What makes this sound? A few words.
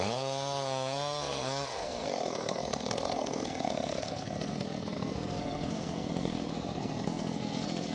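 chainsaw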